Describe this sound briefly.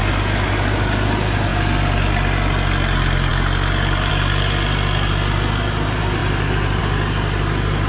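Diesel engine of a Thaco Forland truck loaded with acacia logs, labouring steadily in low gear as it crawls up a steep dirt track.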